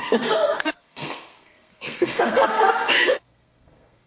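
A person's voice in two loud wordless outbursts, the first about a second long and the second about a second and a half long.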